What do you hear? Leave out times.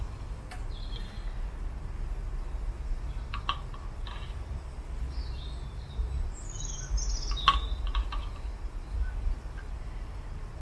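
Sporadic small plastic clicks and taps as a plastic straw is dipped into a car's coolant expansion tank and knocks against the neck of a plastic bottle while coolant is transferred, over a steady low background rumble.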